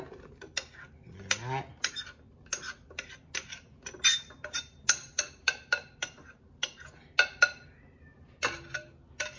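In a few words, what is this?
glass bowl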